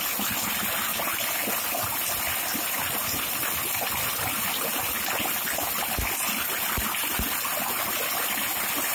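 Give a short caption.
Mini waterfall: a thick stream of water pouring steadily off a ledge into a shallow stone pool, a continuous splashing rush.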